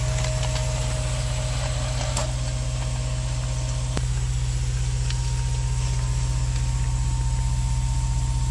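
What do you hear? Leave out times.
Engine of rock-splitting equipment running with a steady low drone.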